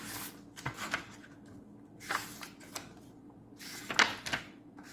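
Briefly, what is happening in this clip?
Paper pages of a thick illustrated children's Bible being turned by hand, in bursts of rustling and page flicks with pauses between, over a faint steady hum.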